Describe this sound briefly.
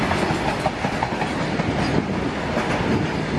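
Loaded RO-RO freight train of flat wagons carrying lorries rolling past close by, a steady clatter of wheels on rail joints.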